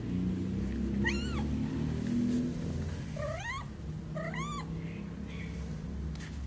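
White stray cat meowing three times: short meows that rise and fall in pitch, one about a second in and two close together a couple of seconds later.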